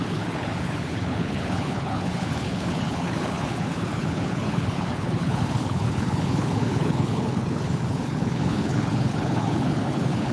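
Steady background road traffic noise, an even rumble.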